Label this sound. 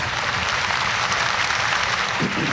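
applause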